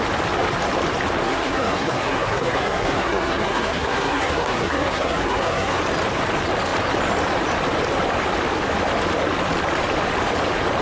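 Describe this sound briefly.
Water running and trickling steadily, an even rushing splash with no pauses or changes.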